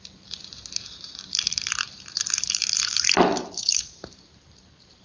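Milk poured in a thin stream into a steel grinder jar onto peeled bananas: a hissing, splashing trickle, with a sharp knock about three and a half seconds in.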